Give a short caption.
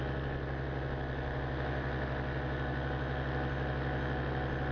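Paramotor engine and propeller running steadily in flight, a constant loud drone that holds one pitch without revving up or down.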